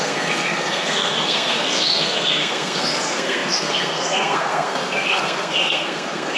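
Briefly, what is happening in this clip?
Birds chirping in short repeated calls over a steady outdoor hiss.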